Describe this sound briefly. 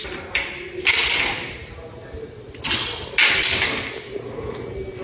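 Hand ratchet clicking in several short spurts as bolts are run in and tightened, fastening the engine mount to the block.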